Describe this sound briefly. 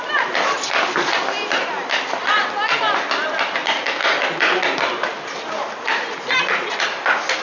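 Indistinct talking of nearby spectators, mixed with frequent short, sharp clicks and knocks.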